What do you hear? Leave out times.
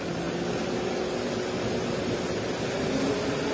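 Diesel engine of a mobile crane running steadily under load while it lifts a concrete bridge girder.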